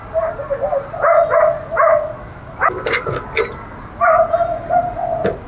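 Spotted dove cooing: a few short low coos in the first two seconds, then a longer coo held for about a second, four to five seconds in. A few sharp clicks come between them, about three seconds in.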